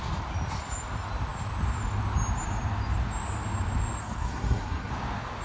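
Sterling LT7500 rear-loader garbage truck's diesel engine running with a steady low rumble as the truck creeps along the street.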